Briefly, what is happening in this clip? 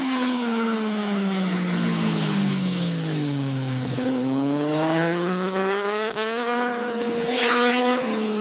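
Yamaha MT-09 three-cylinder engine through an aftermarket exhaust without its dB killer, revving hard under riding.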